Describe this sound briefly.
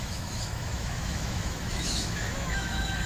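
Roosters crowing now and again, with smaller birds chirping quickly in between.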